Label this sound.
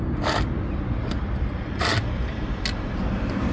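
cover plate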